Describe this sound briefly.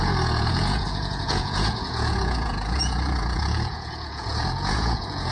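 Ford 6600 tractor's three-cylinder diesel engine working under load while dozing soil with its front blade. Its pitch rises and falls over and over as the load changes.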